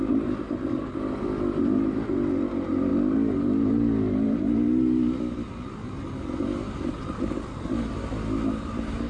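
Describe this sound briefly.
Enduro dirt bike engine heard from on the bike, its revs rising and falling continuously with the throttle as it is ridden along a trail.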